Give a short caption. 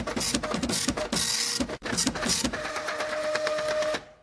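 Desktop printer printing.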